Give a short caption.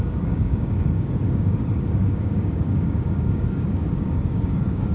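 Airbus A320 cabin noise on descent: a steady low rumble of the engines and airflow over the wing.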